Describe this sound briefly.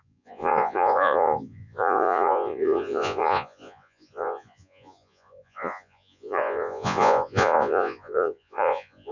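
A dog barking in short, repeated bursts, mixed with children's voices, picked up over a video call's open microphones.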